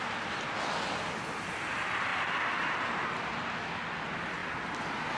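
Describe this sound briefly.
Road traffic: cars passing along the road, their tyre noise swelling and fading away several times over a steady background hum.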